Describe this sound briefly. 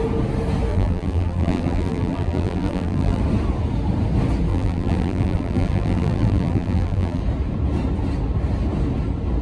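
Budd R32 subway car running at speed, heard from inside the car: a steady, loud rumble of wheels on the rails and running gear.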